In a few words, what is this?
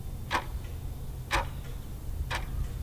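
clock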